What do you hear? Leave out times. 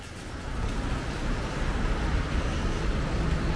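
City street traffic.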